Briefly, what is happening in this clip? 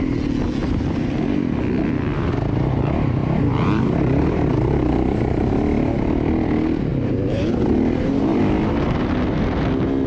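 Yamaha dirt bike engine being ridden hard, heard up close from the rider's helmet. Its pitch rises and falls with throttle and gear changes.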